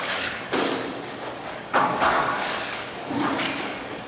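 Hockey play heard in an echoing rink: about five sharp knocks and thuds of puck and sticks against the boards and glass, the loudest about two seconds in, each ringing briefly in the large hall.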